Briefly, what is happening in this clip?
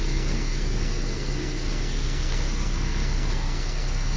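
Kia Pride CD5's engine idling steadily, a constant low hum.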